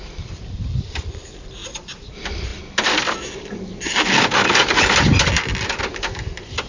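Rubbing and rustling of a camel's harness straps and saddle gear being handled and adjusted, in a few short scratchy bursts, the loudest coming about three and a half to five and a half seconds in.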